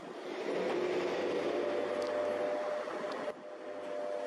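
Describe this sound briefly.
Street traffic.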